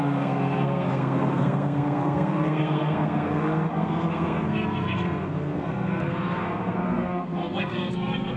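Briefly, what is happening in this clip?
A pack of hot rod race cars lapping an oval at racing speed, several engines running hard at once and rising and falling in pitch as they accelerate and lift through the bends.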